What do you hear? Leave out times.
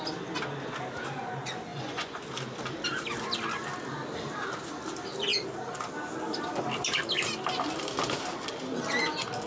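Small cage birds chirping in short scattered calls.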